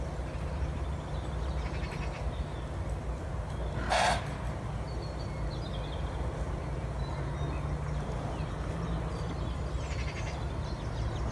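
A horse gives a single short snort about four seconds in, over steady low background noise.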